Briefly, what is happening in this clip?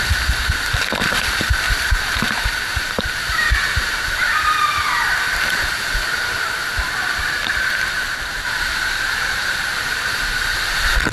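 Water rushing through an enclosed tube water slide as a rider slides down fast.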